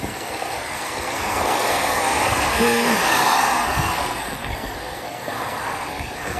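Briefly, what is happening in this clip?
Arrma Typhon 6S electric RC buggies racing on a dirt track.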